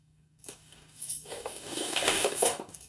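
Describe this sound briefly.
Loose jewelry clinking and jangling as it is rummaged through by hand.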